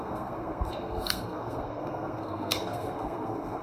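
Sheet of origami paper being folded and creased by fingers on a tabletop: soft handling with three short crisp paper clicks, the loudest about two and a half seconds in.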